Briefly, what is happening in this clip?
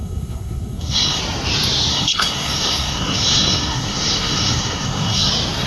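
Outdoor forest ambience.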